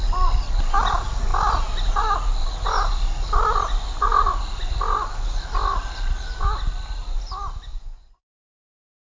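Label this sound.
bird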